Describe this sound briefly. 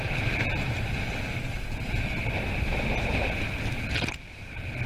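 Wind buffeting the microphone over water rushing past the hull of a sailing dinghy under way.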